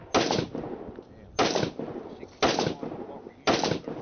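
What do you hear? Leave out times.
Rifle shots from a prone shooter.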